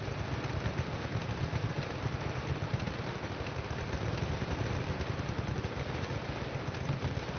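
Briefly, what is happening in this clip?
Many machine guns firing full-auto at once: a continuous, unbroken clatter of overlapping bursts with no pauses.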